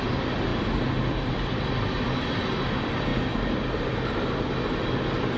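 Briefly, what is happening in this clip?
Freight train cars rolling past at close range: steady noise of steel wheels on the rails, with no break across the whole stretch.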